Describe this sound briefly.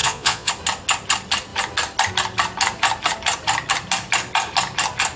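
Wire whisk beating eggs in a stainless steel bowl.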